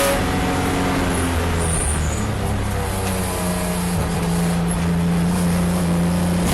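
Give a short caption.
BMW E9x race car's engine heard from inside the cockpit under hard acceleration. Its pitch climbs through the gears, with a brief drop at each upshift, several times over.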